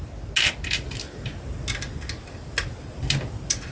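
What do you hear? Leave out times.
Plastic LEGO bricks clicking and rattling as they are handled and pressed onto a small model car, in irregular sharp clicks.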